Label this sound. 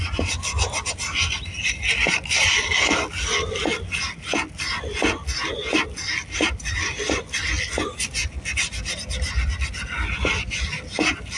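sandpaper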